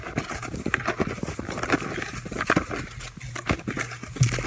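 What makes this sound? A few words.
footsteps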